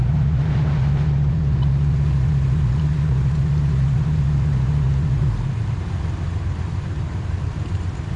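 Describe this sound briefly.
Towboat's engine running steadily under load while towing a disabled boat on a tow line.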